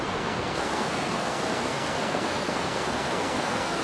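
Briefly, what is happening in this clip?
Steady rushing roar of a flooded mountain river.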